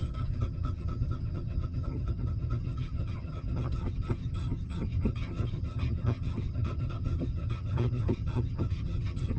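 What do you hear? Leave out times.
Mother dog panting steadily while her newborn puppies nurse, with many small wet suckling clicks over a steady low rumble.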